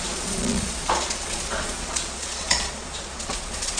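A dosa frying in a hot nonstick pan: faint sizzling with scattered small crackles, and light touches of a slotted spatula against the pan as the dosa is folded.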